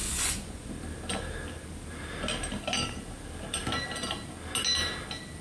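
Swing-top beer bottle being opened: a short hiss of escaping gas lasting about half a second, followed by several light clinks of the ceramic stopper and wire bail against the glass bottle.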